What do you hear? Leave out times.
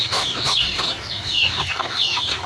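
Chickens clucking with many short, high peeping calls, among a dense run of sharp clicks.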